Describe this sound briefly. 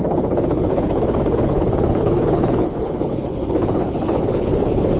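Racing kart engine heard from on board, revving up along the straights and dropping off when the driver lifts.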